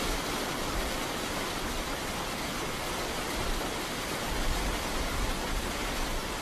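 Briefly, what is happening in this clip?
Steady rain with low rumbles of thunder swelling up now and then.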